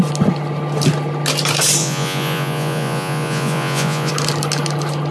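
Light clicks and taps of hands handling thick wool coat fabric on an ironing board, then a short hiss about one and a half seconds in with a fainter hiss trailing after it as a steam iron presses the fabric. A low steady hum runs underneath.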